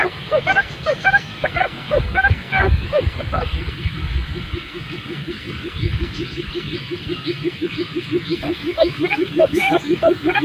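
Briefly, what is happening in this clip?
Quail calling: many short, rising chirping notes.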